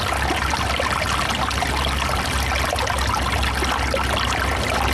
Paper Dome, 埔里鎮桃米里 - Flow sound
sound of the Flow
Zoom H2n MS+XY
24 March 2016, ~07:00